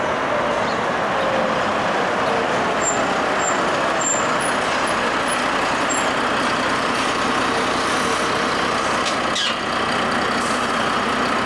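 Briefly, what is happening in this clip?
Volvo FH truck's straight-six diesel running as the truck rolls slowly past.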